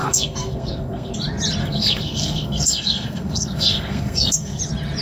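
Songbirds at a feeder chirping, many short, high chips and calls coming irregularly and overlapping, with a few sharper, louder notes.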